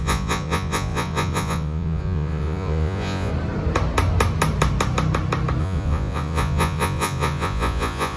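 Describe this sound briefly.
Small hammer rapidly tapping a steel punch held on a piece of 24-karat gold, with an upturned hammer head serving as the anvil.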